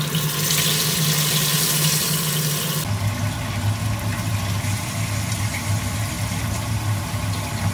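Water running from a tap into a sink: a steady rush with a low hum underneath. The sound changes abruptly about a third of the way in, and the hum drops lower.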